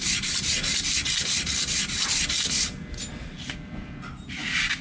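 Steel knife guard rubbed in quick back-and-forth strokes on sandpaper laid flat on a granite slab, truing its front face. The strokes stop a little over two and a half seconds in, and a light click comes near the end.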